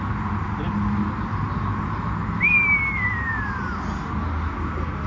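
A single whistle-like note about two and a half seconds in, which jumps up sharply and then slides down in pitch over about a second and a half, over a steady background hum and low rumble.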